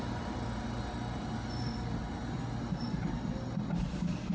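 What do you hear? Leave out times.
JR Kyushu 821 series electric multiple unit standing with a steady low hum.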